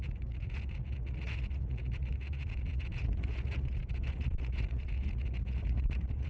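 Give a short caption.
Steady low rumble of a car driving along a snow-covered road, heard from inside the cabin through a dash camera's microphone, with a constant high hiss and many small clicks and rattles throughout.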